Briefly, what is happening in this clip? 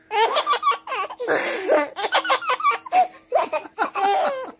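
A baby laughing in short high-pitched bursts, mixed with a young boy's giggles and babbling.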